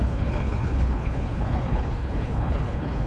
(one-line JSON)
{"title": "Östermalm, Stockholm, Suecia - environment park", "date": "2016-08-01 23:17:00", "description": "Ambient sonor tranquil al parc.\nAmbient sound quiet park.\nAmbiente sonoro tranquilo en el parque.", "latitude": "59.34", "longitude": "18.07", "altitude": "23", "timezone": "Europe/Stockholm"}